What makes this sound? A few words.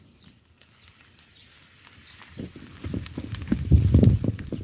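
frying pan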